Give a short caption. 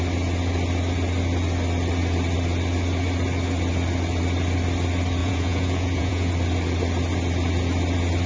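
Roco X7T tracked triple-deck screener running under load, a steady low machine hum.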